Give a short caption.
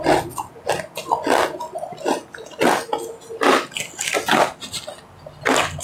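Close-miked chewing and crunching of refrozen powdery ice in the mouth.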